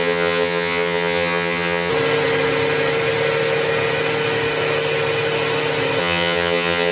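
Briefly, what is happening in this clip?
Stainless-steel dry rice grinder (pulverizer) running steadily while grinding raw rice into superfine flour. It makes one steady high whine over a motor hum.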